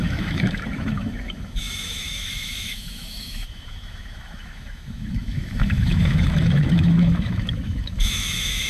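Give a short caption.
Scuba diver breathing through an open-circuit regulator underwater, four slow breaths.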